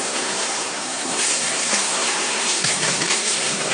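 Handling noise from a camera being taken down and carried: a steady hiss with two sharp clicks about three seconds in.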